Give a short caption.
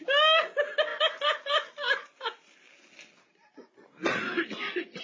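A man laughing into the microphone.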